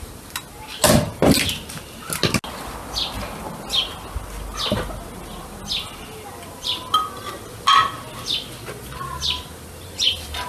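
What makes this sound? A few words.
firewood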